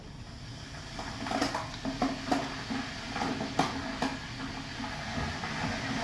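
Kettle heating water: a rushing hiss that builds steadily in level as the water nears the boil. A few sharp clicks and knocks sound over it in the first half.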